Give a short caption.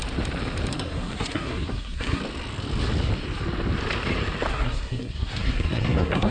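Wind buffeting the microphone: a loud, rumbling rush with a few short lulls.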